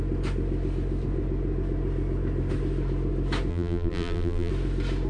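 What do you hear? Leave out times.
Fishing boat's engine running with a steady drone.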